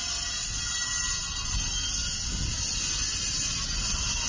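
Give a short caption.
Steady outdoor noise.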